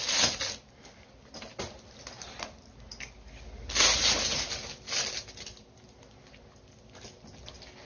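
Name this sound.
cat tunnel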